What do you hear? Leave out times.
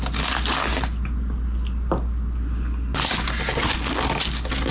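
Food packaging crinkling and rustling as it is handled, in two stretches with a short lull between.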